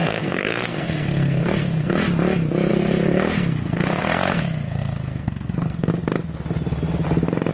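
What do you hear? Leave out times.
Honda 400EX ATV's single-cylinder four-stroke engine running steadily.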